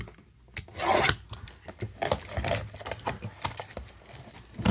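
A cardboard trading-card blaster box being handled and opened, with irregular rubbing, rasping and tearing of cardboard and packaging.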